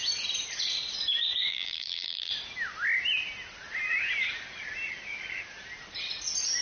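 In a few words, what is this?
birds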